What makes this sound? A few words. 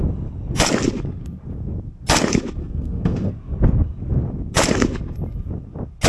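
rifle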